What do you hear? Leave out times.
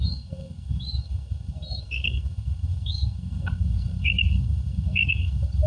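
Caged female quail calling.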